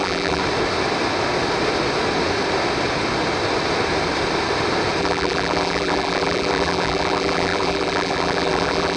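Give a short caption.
Solid-fuel model rocket engine burning.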